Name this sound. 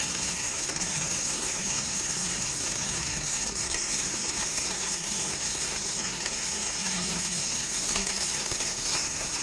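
MIG welder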